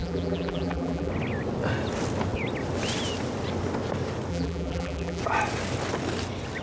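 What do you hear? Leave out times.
Woodland ambience: scattered small bird chirps and calls over a faint steady hiss, with a few brief clicks and a short rustle.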